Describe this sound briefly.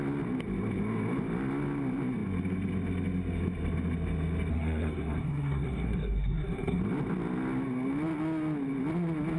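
A 450 sport quad's single-cylinder four-stroke engine running hard, its revs repeatedly rising and falling as the rider accelerates, shifts and backs off, heard close up from on the machine.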